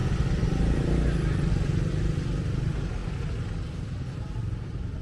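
A motorbike engine passing close, loudest about half a second in and fading off after that.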